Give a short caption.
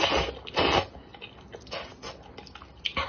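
A person eating spicy flat noodles with wooden chopsticks from a heavy dark bowl: irregular slurps and wet chewing, with chopsticks clicking and scraping against the bowl.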